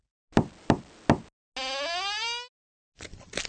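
Three quick knocks on a wooden door, followed by a short rising pitched creak.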